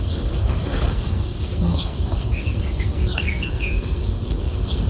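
Small birds chirping: scattered short, high chirps, with a quick run of notes a little past three seconds in, over steady faint outdoor background noise.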